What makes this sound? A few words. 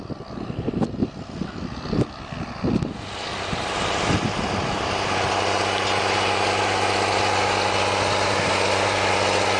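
tractor engine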